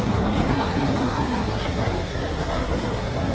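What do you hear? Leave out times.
Steady beach ambience: a continuous rush of wind on the microphone and surf, with faint voices of people nearby.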